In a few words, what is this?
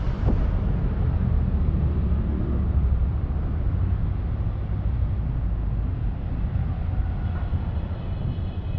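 engine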